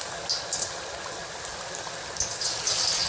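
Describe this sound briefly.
Chicken pinwheel samosas deep-frying in hot oil: a steady sizzle with scattered sharp pops.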